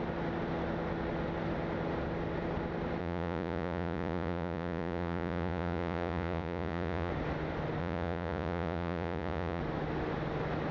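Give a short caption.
Light aircraft's piston engine and propeller droning steadily at one constant pitch, with only a slight drift in pitch.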